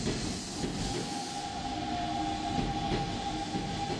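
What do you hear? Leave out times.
Hanshin 1000 series electric train pulling out and running away over the station pointwork, its wheels clacking over joints and points.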